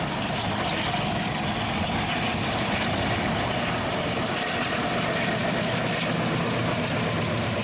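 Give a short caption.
ALCO diesel locomotive working under power as it hauls a passenger train past, its engine chugging and its wheels clattering over the rail joints.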